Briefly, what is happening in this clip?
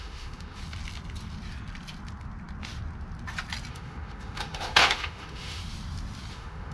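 Scattered clicks, scrapes and crackles of rusted sheet-steel debris being handled from a rotted RV basement box.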